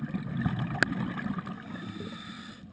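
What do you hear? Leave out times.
Scuba diver breathing through a regulator underwater, about six slow breaths.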